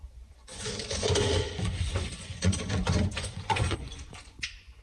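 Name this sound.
handling noise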